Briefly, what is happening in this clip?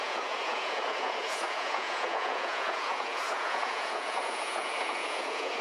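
Elipsos Talgo trainset hauled by an SNCF BB 7200 electric locomotive passing through a station. A steady whine comes first as it approaches.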